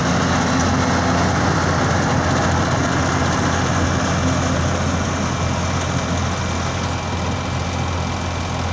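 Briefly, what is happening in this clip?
Deutz Agrotron TTV620 tractor's engine running steadily with a low hum while it pulls a Göweil G1-F125 round baler-wrapper at work.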